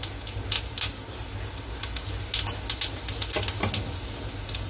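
Cumin seeds crackling in hot oil in a kadhai as a tadka is tempered: irregular sharp pops and ticks, a few a second, over a low steady hum.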